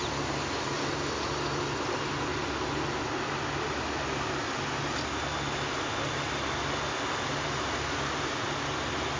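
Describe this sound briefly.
Steady rushing noise of fire engines running their pumps and hose streams spraying water, with a regular low throb underneath.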